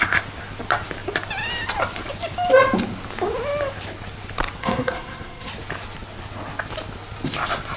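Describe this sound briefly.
A kitten and a small dog play fighting at close range: scuffling, scratching and pawing, with scattered clicks and rustles. A few short pitched cries come from the animals.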